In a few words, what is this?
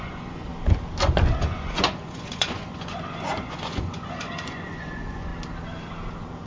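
stovepipe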